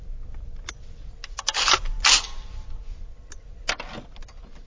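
Handling noises as a scoped AR-style rifle is lifted and set onto a shooting rest on a folding plastic table: scattered clicks and knocks, with two short, loud scraping noises about two seconds in.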